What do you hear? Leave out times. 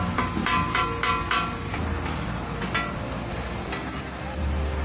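Metal spatulas clanking and scraping on a flat-top griddle while food fries.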